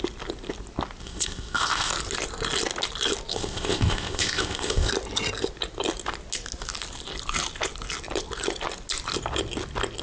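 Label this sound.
chewing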